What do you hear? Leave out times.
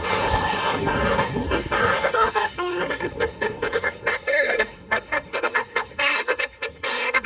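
Basuri telolet horns on passing tour buses playing a fast tune of short, clipped notes one after another.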